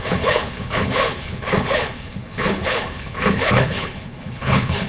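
Kitchen knife slicing a carrot into thin strips on a wooden cutting board: a steady run of short, repeated cuts.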